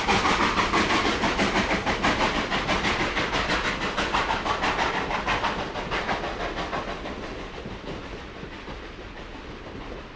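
Steam train running, with a quick, regular beat that slowly grows fainter.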